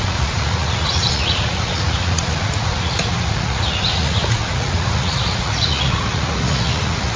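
Birds chirping in short repeated phrases over a steady low rumble, with a few faint sharp ticks from a knife blade cutting into a dry black cherry stick.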